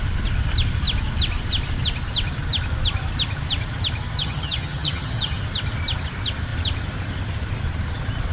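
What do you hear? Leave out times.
Rural outdoor ambience: a low steady rumble with scattered faint bird chirps.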